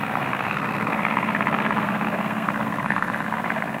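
Piston aero engine of a propeller biplane droning steadily in flight, a fast even beat of firing strokes.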